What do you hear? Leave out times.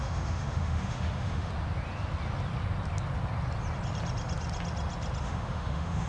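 Outdoor ambience.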